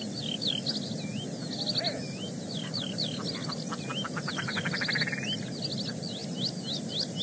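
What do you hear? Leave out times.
Small birds singing in a dense run of quick, high chirps and trills over a steady low background rumble.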